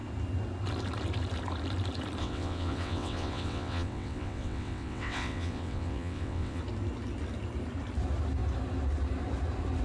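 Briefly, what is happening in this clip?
Liquid being ladled, poured and stirred in large metal cooking pots of broth, with several short stretches of splashing and clatter over a steady low hum.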